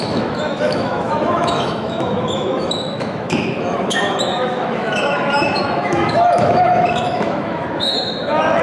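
Basketball being dribbled on a hardwood gym floor, with many brief high sneaker squeaks and indistinct shouts from players and spectators, all echoing in the large gym.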